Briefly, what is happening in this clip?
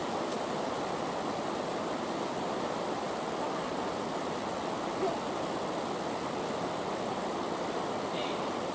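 Steady rushing room tone of a large indoor tennis hall, like air from ventilation.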